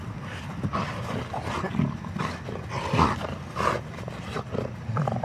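Belgian Malinois growling in short, irregular bursts while gripping and tugging on a tug toy, with scuffing clicks in between.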